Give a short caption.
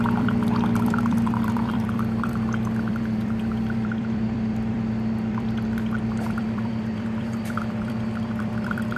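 OXX Coffeeboxx single-cup coffee maker brewing: a thin stream of hot liquid pours steadily into a ceramic mug over the machine's steady pump hum.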